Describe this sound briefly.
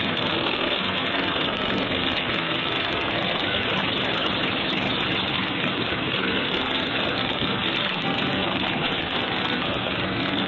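An engine running steadily under a loud, even rushing noise, unchanging throughout.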